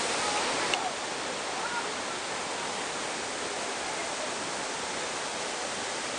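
Waterfall: a steady, even rush of falling water, slightly louder for a moment about half a second in.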